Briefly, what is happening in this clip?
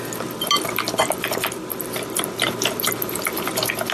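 Wire whisk beating a thick egg-and-flour batter in a glass bowl.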